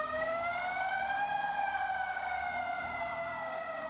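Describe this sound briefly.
Several emergency-vehicle sirens wailing at once, their overlapping tones rising and falling slowly, with quicker upward sweeps now and then.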